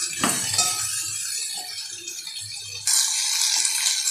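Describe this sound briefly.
Onions and curry leaves frying in oil in a steel pot with a hissing sizzle, as a metal spoon stirs them.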